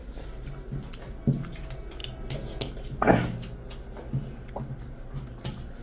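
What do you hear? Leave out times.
Two people eating rice and curry by hand: soft wet squishing of fingers mixing rice on the plates, chewing and lip smacks.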